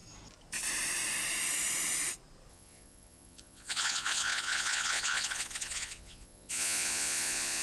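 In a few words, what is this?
spray paint can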